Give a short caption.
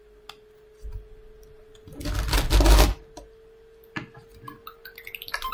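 A small LEGO plastic robot being grabbed and lifted off a desk by hand: scattered light plastic clicks and knocks.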